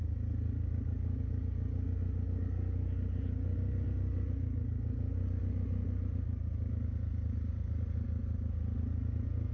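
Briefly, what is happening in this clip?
An off-road vehicle engine running steadily.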